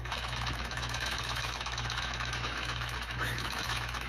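A drink being poured from a stainless steel cocktail shaker through its strainer cap into a shot glass: a faint, fast crackling rattle that starts a moment in.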